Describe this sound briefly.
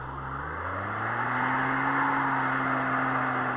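Ford F-150 EcoBoost twin-turbo V6 revving as the truck, stuck in deep muddy snow, tries to drive out with its wheels spinning in the slush.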